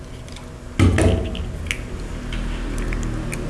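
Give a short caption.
Sharp plastic-and-metal clicks of a Klein Tools ratcheting pass-through RJ45 crimper being handled as a plug is seated in its jaws.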